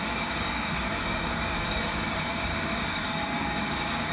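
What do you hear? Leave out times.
Inside an F-16 fighter's cockpit in flight: a steady roar of jet engine and rushing air with a few constant whining tones.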